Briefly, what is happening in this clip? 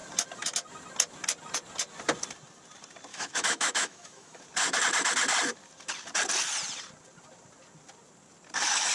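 Workshop handling of metal parts and tools, with many scattered taps, clicks and knocks.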